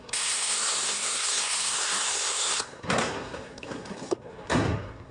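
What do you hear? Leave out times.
A ratchet and socket running spark plugs into a Toyota 1JZ's cylinder head.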